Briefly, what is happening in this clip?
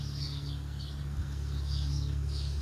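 Outdoor ambience.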